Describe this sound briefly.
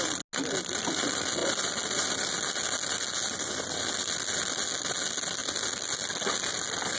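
Christmas tree and wooden pallets burning as the fire catches.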